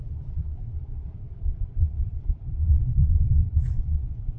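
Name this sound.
pickup truck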